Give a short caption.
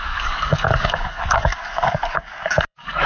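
Seawater sloshing and splashing around a camera held at the surface.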